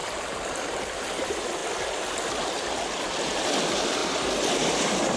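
Small waves washing and splashing over rocks and cobbles at the water's edge: a steady rushing of water that builds a little toward the end.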